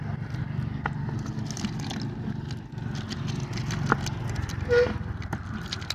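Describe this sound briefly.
Scattered clicks, crackles and scrapes of hands picking the catch out of a mesh fishing net, over a steady low rumble.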